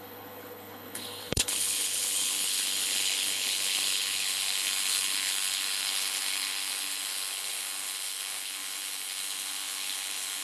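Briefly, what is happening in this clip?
A low hum.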